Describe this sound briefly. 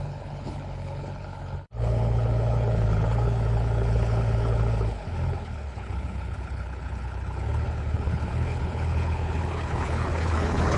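JCB backhoe loader's diesel engine running under load as the front loader bucket pushes and levels soil, with a steady low hum.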